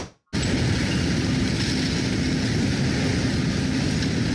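Heavy machinery working a recycling tipping floor: the engines of a wheel loader and a material-handling crane running, a very loud, steady din with a low rumble. It cuts out briefly just after the start.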